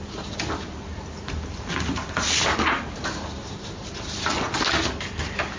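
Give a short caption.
Sheets of printer paper rustling as they are handled and leafed through, in a few brief swishes.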